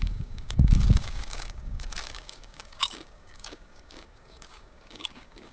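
Crisp lentil chips being bitten and chewed: a loud bite about half a second in, then a run of crunching chews that slowly fade.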